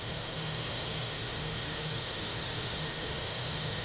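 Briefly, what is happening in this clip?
UDI Falcon quadcopter's motors and propellers whining steadily, loud and close through the drone's own onboard camera microphone.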